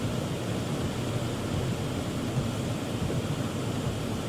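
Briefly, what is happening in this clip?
Heavy rain beating on a car's roof and windshield, heard from inside the cabin as a steady, dense patter.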